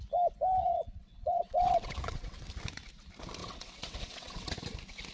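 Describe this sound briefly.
Spotted doves cooing.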